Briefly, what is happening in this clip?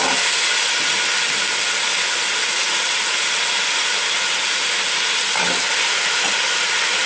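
Masala sizzling in hot oil in a steel pot as chopped carrots and potatoes are added, with a few soft knocks.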